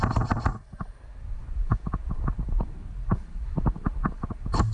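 Airsoft guns firing in an indoor arena: a rapid full-auto burst in the first second and another near the end, with scattered single sharp cracks of shots and BB hits in between.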